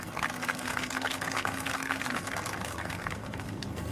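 Audience applauding: many hands clapping irregularly, thinning out toward the end.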